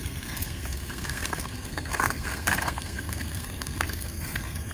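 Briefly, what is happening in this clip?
Steady hiss of a portable gas canister stove toasting bread in a small pan.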